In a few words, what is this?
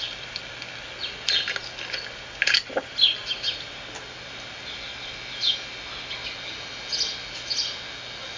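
bird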